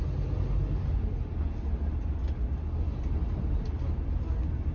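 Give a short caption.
Scania K320HB bus with its rear-mounted Scania DC9 five-cylinder diesel, heard from inside the passenger cabin while under way: a steady low engine drone and road rumble, with a few light rattles from the interior fittings.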